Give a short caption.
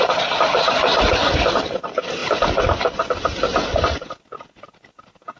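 White sauce crackling in a hot pan on a portable gas stove as milk is poured in and stirred with a metal spoon, a dense patter of small ticks.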